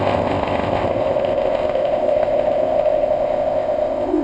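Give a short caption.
Suzuki GSX-R750 inline-four engine at racing speed.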